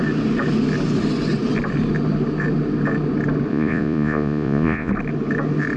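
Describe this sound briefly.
Steady rushing ride noise of a bicycle rolling along a paved path at about 16 km/h: tyre and wind noise on a bike-mounted camera, with a steady low hum and quick light ticks.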